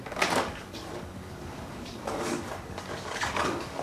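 Soft rustling and breathy movement noises from two people shifting about, in a few short unpitched bursts about half a second in and again near the end.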